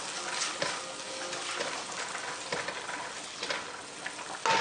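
Garlic and butter sizzling in a frying pan, stirred with a silicone spoon that scrapes lightly now and then. Near the end there is a sudden loud clatter with a brief ring.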